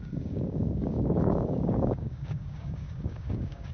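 A horse trotting in hand on grass, its hoof falls soft and irregular, under a loud rushing noise that swells in and cuts off sharply about two seconds in.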